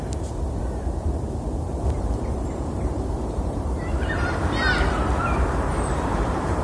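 A steady low rumble with a bird calling in a short cluster of quick, curving notes about four to five seconds in, and a few faint chirps earlier.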